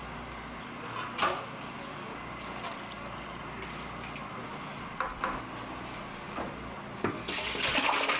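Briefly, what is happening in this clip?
Soup broth ladled and poured with a stainless steel ladle in a large pot: a few sharp clinks of the ladle on metal.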